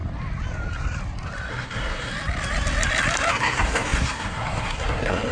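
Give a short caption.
Electric RC race boat running at speed on 4S power. Its Leopard 3660 brushless motor and 40 mm prop make a whine that rises and falls in pitch as the boat throttles and passes, over a steady rushing noise.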